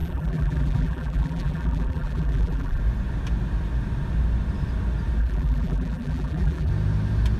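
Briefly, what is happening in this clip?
A car driving in city traffic.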